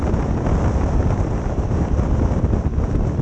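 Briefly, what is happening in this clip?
Wind buffeting the microphone of a camera on a moving motorcycle, a loud steady rush, with the BMW R 1200 GS Adventure's boxer-twin engine running beneath it.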